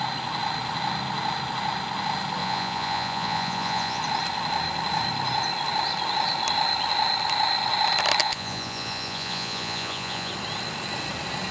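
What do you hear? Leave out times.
Electric motors and gearboxes of a Yigong radio-controlled toy excavator whining steadily as it works and drives on its tracks.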